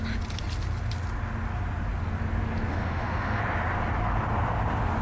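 A vehicle going by, its road noise growing louder over the last couple of seconds over a steady low rumble, with a few light clicks about half a second to a second in.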